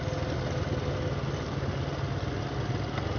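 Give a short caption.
Small motorbike engine running steadily while riding slowly.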